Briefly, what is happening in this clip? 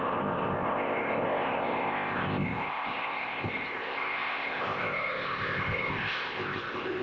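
Airbus A321-200 jet airliner on final approach, passing low overhead.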